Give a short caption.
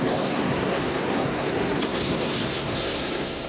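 Volcanic eruption sound.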